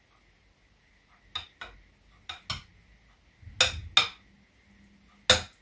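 A kitchen utensil knocking and clinking against a glass bowl: about seven short separate knocks, spread out, the later ones loudest, as tzatziki is spooned into the bowl and smoothed.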